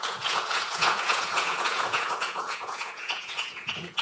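Audience applauding, the clapping slowly tapering off towards the end.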